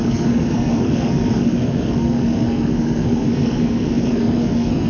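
Jet airliner cabin noise in flight: the turbofan engines and rushing air make a steady, even noise with a constant low hum.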